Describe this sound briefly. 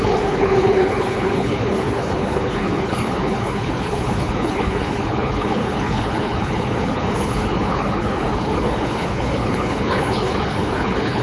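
Interior of a Bombardier Movia C951 metro car running on the line.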